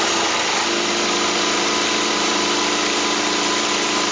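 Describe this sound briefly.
Electric power drill running steadily as it drives a carbide end mill through a toolpost drill, milling 316 stainless steel: a constant motor whine over cutting noise.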